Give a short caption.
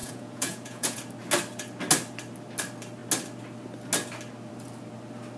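Slats of horizontal window blinds clicking and clattering as a kitten bats and tugs at them with its paws.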